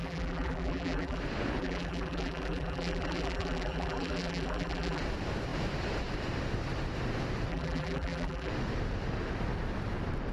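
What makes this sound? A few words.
wind noise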